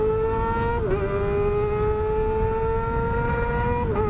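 Kawasaki ZX-25R's inline-four engine with an Arrow exhaust accelerating hard at high revs, its pitch climbing steadily in each gear. Two quick upshifts, about a second in and near the end, each a brief dip in pitch.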